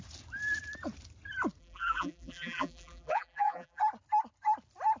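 Hunting dog whining and yelping at a rock crevice where a cornered tegu lizard has hidden out of reach. The first few calls are high and drawn out; near the end comes a quick run of about six short, sharp yelps.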